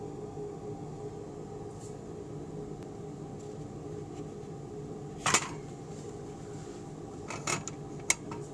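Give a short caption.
Triple beam balance riders clicking as they are slid along the notched beams.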